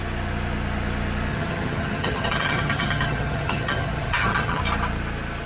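Acura NSX V6 idling at the tailpipe while still warming up, louder through the middle of the clip. A cluster of sharp clicks and rattles near the middle comes as the wideband oxygen sensor probe is pushed back into the exhaust tip.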